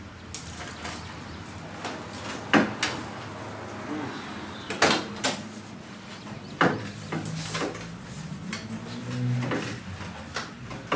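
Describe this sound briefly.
Irregular sharp clicks, knocks and scraping from hand tools working at the plastic cover over a rusted jack point on a car body.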